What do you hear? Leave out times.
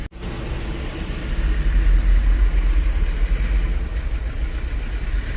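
Small car's engine and road rumble heard from inside the cabin as it moves off and drives slowly.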